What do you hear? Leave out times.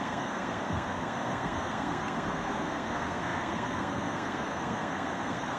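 Waterfall plunging into a rocky pool: a steady, even rush of falling and churning water.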